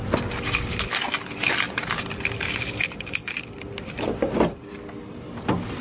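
A bunch of car keys jangling and clicking in hand, then a few heavier knocks as a car door is opened and someone gets into the seat.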